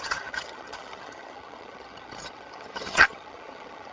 river Drava, Loka - snow poem
winter, spoken words, snow, frozen stones, steps